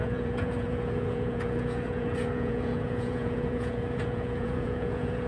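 Boat engine running steadily: a constant low drone with a steady hum, with a few faint clicks and knocks.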